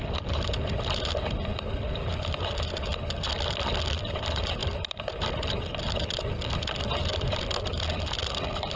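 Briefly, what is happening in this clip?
Carbon 29er mountain bike ridden fast over a dirt trail: a steady rumble and hiss of tyres and rushing air, broken by frequent clattering knocks as the bike goes over bumps.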